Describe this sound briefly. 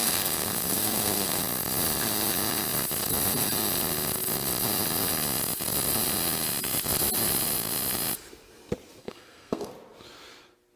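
MIG welder arc running a weld bead on steel tubing.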